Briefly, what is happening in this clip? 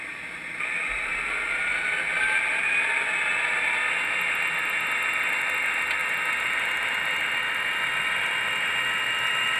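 Digitrax sound decoder in an HO-scale Athearn SD40-2 model diesel, playing its diesel sound project.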